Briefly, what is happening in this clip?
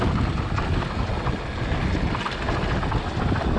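Wind buffeting the microphone of a mountain biker's camera while riding a dirt trail, with mountain bike tyres rolling on dirt and many scattered clicks and rattles from the bike.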